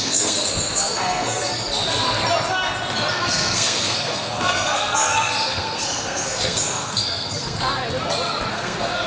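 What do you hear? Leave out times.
Live basketball game sounds in an echoing gym: a ball bouncing on the hardwood court, with players and spectators calling out throughout.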